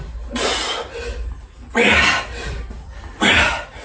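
A man breathing hard during a bodyweight workout: three forceful exhalations about a second and a half apart, the middle one loudest, with the effort of each rep.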